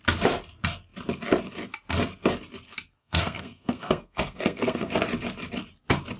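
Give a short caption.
Rolling pin rolled back and forth over Oreo cookies sealed in a plastic gallon bag, crushing them into crumbs: gritty crunching and rubbing with the bag crinkling, in repeated strokes with brief pauses between them.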